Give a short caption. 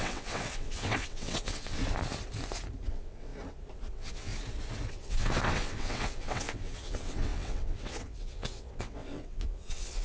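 Compressed, soap-bar-shaped baking soda cases being crumbled by hand into loose baking soda powder: irregular soft crunching and crackling with a sifting hiss as powder pours through the fingers, and several louder crunches.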